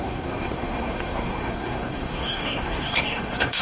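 Chicken and grated coconut simmering in a wide aluminium wok over a wood fire: a steady bubbling hiss with faint crackles. Near the end come a few sharp clicks, the last one the loudest.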